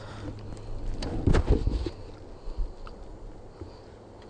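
Handling noise as a hooked white bass is swung aboard and gripped by hand, with one loud low thump about a second in and a few light clicks later.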